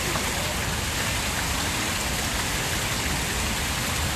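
Tiered fountain: water pouring from the rims of its bowls and splashing into the basin below, a steady, even splashing.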